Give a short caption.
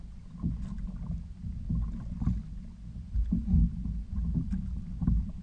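Wind rumbling on the microphone and water washing against the hulls of a kayak trimaran under sail.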